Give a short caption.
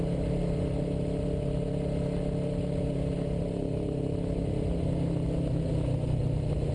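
Suzuki motorcycle engine roar heard from the rider's position, with wind rushing over the microphone.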